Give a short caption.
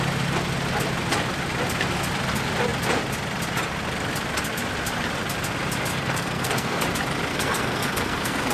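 Miniature-railway diesel locomotive engines running steadily.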